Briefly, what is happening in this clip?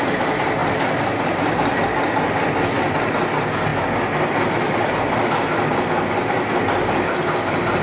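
Stirling engine running inside a gas heater's enclosure: a loud, steady mechanical clatter with a faint steady whine over it.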